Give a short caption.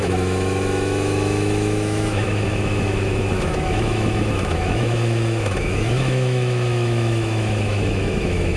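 Kawasaki Z900RS's inline-four engine through its stock exhaust, heard from the saddle while riding.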